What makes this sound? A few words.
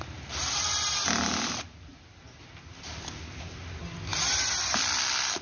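cordless drill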